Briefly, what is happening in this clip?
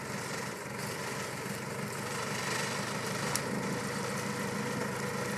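Case crawler dozer's diesel engine running steadily, growing louder as the dozer moves closer.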